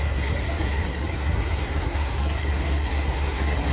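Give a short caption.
WDP3A diesel-electric locomotive's turbocharged ALCo 16-cylinder engine running loud under load as it passes close by, with a deep rumble and a steady high whine.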